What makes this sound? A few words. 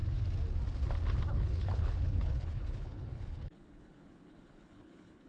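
wind noise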